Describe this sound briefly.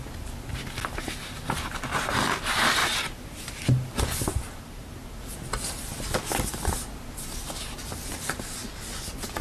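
Paper rustling and sliding as hands shuffle through die-cut vintage paper pieces and stickers, mixed with the crinkle of their clear plastic packaging. It comes as a run of short, irregular swishes with a few light taps.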